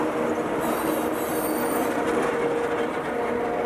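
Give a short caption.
Diesel switcher locomotive passing close with its engine running.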